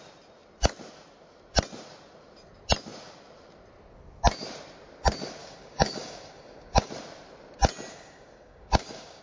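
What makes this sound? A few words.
handgun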